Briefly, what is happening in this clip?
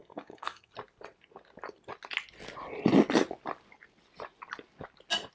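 Close-miked eating sounds: steady chewing and crunching with many wet mouth clicks, broken by a few longer slurps from spoonfuls of soup.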